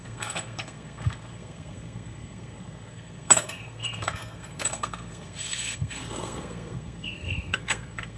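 Hand tools clinking and rattling as a socket is picked out and handled: scattered sharp metal clicks, the loudest about three and a half seconds in.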